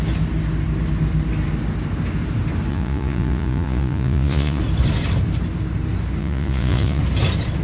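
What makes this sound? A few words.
bus engine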